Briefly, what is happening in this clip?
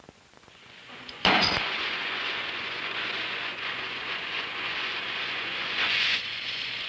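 A single short click.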